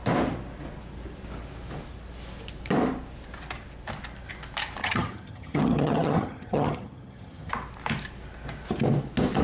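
Plastic clamshell wax-melt packs being set down and shuffled on a stainless steel table: a series of irregular knocks and clatters, thickest in the middle and again near the end.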